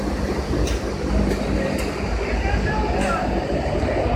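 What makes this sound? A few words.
conveyor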